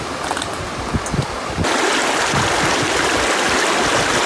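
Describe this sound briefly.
A shallow stream running over rocks, a steady rush of water with a few faint clicks and taps of handling.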